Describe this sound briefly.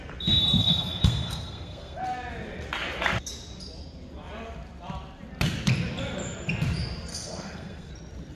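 A volleyball rally in a large gym: the ball served and struck in sharp knocks, sneakers squeaking briefly on the hardwood court, and players shouting calls.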